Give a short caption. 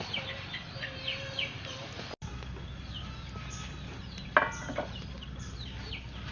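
Chickens clucking and calling, with a rooster crowing and many short bird chirps.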